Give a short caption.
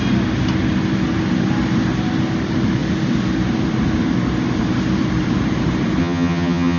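JCB 3DX backhoe loader's diesel engine running steadily with a constant hum while the backhoe arm digs and dumps soil. A few sharp knocks stand out over it.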